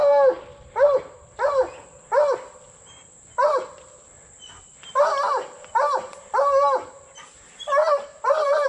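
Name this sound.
dog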